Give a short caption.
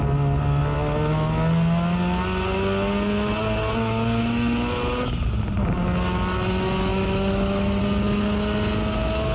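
Mazda RX-7 FD3S race car's rotary engine heard from inside the cockpit under hard acceleration. Its pitch climbs steadily and drops briefly at gear changes.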